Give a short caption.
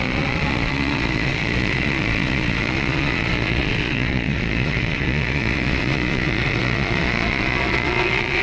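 Kawasaki ZX-10R inline-four engine accelerating.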